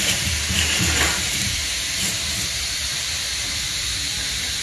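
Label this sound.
drill parts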